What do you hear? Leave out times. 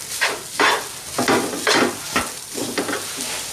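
Fried rice being stirred and tossed with a spatula in a nonstick frying pan.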